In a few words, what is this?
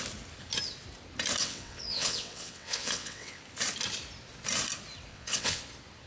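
sickle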